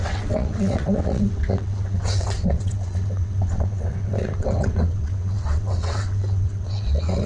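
A pug gnawing on a dried meat chew, with irregular crunching and chewing sounds.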